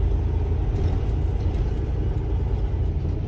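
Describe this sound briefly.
Tractor-trailer's diesel engine running under way, heard from inside the cab, as a steady low drone with road noise.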